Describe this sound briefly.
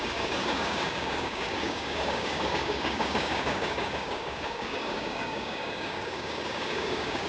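Freight train of boxcars and tank cars rolling past at speed: a continuous noise of steel wheels on rails that swells and eases as the cars go by, with faint steady ringing tones above it.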